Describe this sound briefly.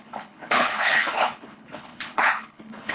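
A steel shovel scraping and scooping cement mix out of a metal wheelbarrow, with the loads dropped onto a concrete floor, over and over.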